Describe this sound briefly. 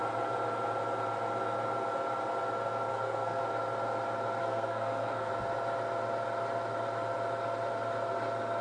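A pair of HO scale model diesel locomotives running along the layout track.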